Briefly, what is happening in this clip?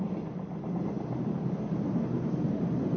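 Loud rolling rumble of a passing vehicle.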